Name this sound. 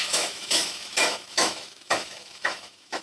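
stirring pan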